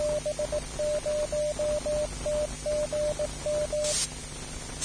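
A single beeping tone keyed in Morse code, sending the DB0TGM amateur TV repeater's callsign identification; it spells B-0-T-G-M and stops about four seconds in. A brief burst of hiss follows, with another near the end, over a faint low hum.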